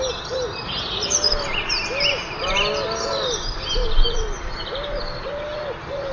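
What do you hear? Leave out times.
Countryside ambience: many birds singing and chirping in short high calls over a steady soft hiss.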